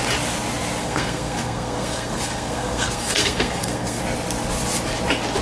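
Clothes iron sliding along a folded fabric hem on an ironing board: a faint steady rustle with a few light clicks.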